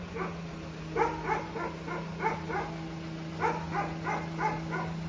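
A dog barking repeatedly in quick runs of short yelps, over a steady low hum.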